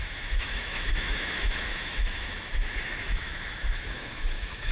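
Walking footsteps on a pebble beach, heard as low thumps about two a second, over a steady hiss of wind and surf.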